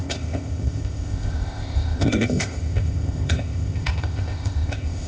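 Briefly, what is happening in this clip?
Scattered light metallic clicks and scrapes as steel bolts are handled and started into the threaded holes of a metal drill press base, over a steady low hum.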